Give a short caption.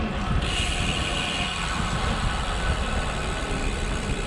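Wind buffeting the microphone and road tyres rolling on pavement as a road bike is ridden along at speed. A steady high buzz comes and goes over the rumble.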